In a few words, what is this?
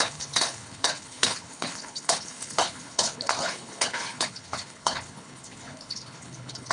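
frying pan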